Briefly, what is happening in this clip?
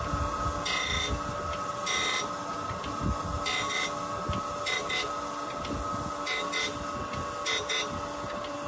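Okamoto ACCUGAR 124N hydraulic surface grinder running.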